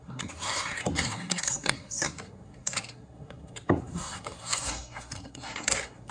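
Plastic LEGO bricks and plates clicking and rattling as they are handled and pressed together on a table: a string of irregular small clicks.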